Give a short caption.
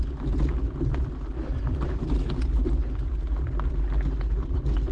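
Mountain bike ridden along a dirt trail: wind buffeting the microphone and a steady tyre rumble, with frequent sharp clicks and rattles from the bike over the ground.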